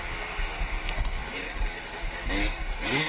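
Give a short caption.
Yamaha dirt bike engine revving up and down repeatedly as the bike is ridden along a trail, with wind rumbling on the microphone.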